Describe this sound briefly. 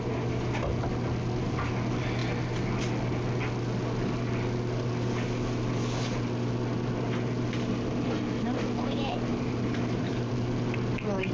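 A steady low hum with scattered small clicks and rustles over it.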